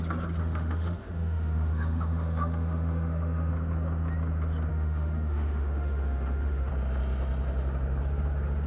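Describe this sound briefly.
Heavy diesel earthmoving machinery running steadily, its engine note rising and falling several times as it works, with scattered metallic clanks and rattles.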